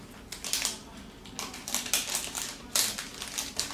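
A handful of light clicks and scrapes as an LG K30's motherboard is set into the phone's metal middle frame and pressed into place by fingers.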